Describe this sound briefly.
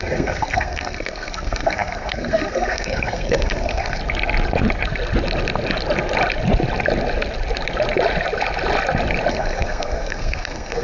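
Underwater sound heard through an action camera's waterproof housing.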